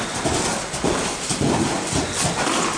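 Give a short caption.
Hoofbeats of a Thoroughbred gelding moving loose over the soft dirt footing of an indoor arena.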